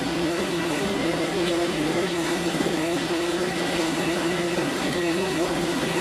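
Steady background hum and hiss with a constant low tone and a faint high whine, unchanging throughout: machine or recording noise with no speech.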